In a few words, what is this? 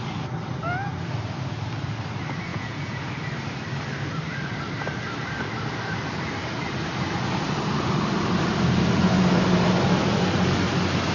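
vehicle engine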